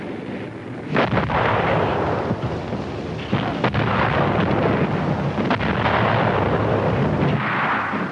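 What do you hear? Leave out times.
War-footage battle sounds: a continuous rumble of artillery fire and gunfire, with several sudden sharp blasts breaking through.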